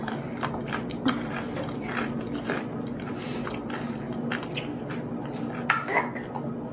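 A baby sipping water through the straw of a plastic sippy cup: small wet clicks and mouth noises, with a louder click about six seconds in, over a steady low hum.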